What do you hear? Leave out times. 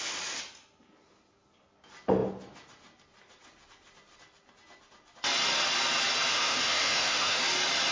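Workshop sounds.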